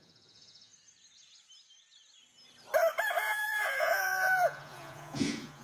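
A rooster crowing once, a cock-a-doodle-doo lasting about two seconds that starts about three seconds in, over faint chirping of small birds. A short bump follows about a second later.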